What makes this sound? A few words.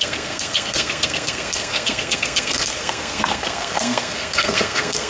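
lip-smacking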